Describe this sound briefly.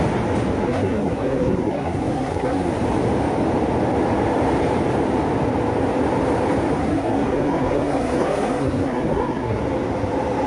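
São Paulo Metro trains running along the platform: a steady, loud rumble of wheels on rail and car bodies as a train moves past. Late on, a faint whine glides in pitch as the next train pulls in and slows.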